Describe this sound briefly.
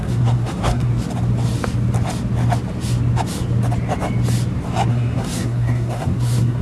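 A pen scratching and tapping on sketchbook paper in many quick, short strokes, faint, over a low steady hum.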